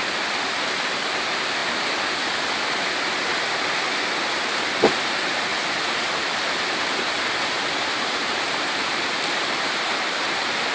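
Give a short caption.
Heavy rain pouring down in a steady downpour, a flash-flood cloudburst. A few short sharp taps stand out.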